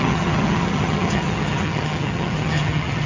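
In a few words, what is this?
hand tools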